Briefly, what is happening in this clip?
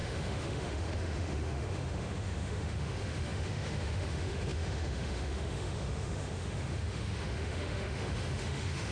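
Diesel-hauled freight train passing close by.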